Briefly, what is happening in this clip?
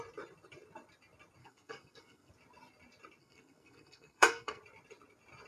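Small stainless steel cups of batter set down one by one on a perforated steel steamer plate: a few sharp metal clinks spread through.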